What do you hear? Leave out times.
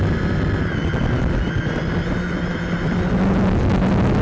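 Quadcopter's electric motors and propellers buzzing steadily, picked up by the camera riding on the drone.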